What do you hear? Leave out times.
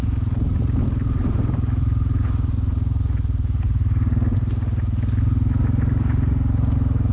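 Gator utility vehicle's engine running steadily while driving along a trail, with occasional clicks and rattles over it.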